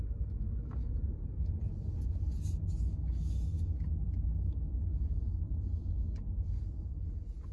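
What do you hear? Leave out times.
Steady low rumble of a car's engine and tyres, heard from inside the cabin while it drives slowly.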